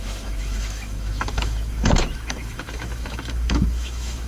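Camper van's side entry door being unlatched and opened: a few small latch clicks, then a sharp loud clunk about two seconds in, and a second, softer knock near the end.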